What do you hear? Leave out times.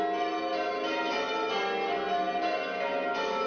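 Church bells ringing rounds: the back six of a ring of eight tower bells, with a 15-0-18 cwt tenor, striking in steady repeating order down the scale, heard from the ringing chamber.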